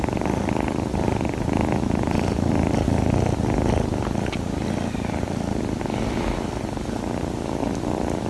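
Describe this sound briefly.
A black-and-white kitten purring softly and steadily while it sleeps.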